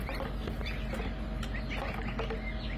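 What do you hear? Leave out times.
A crowd of ducklings and goslings peeping continuously, many short high calls overlapping.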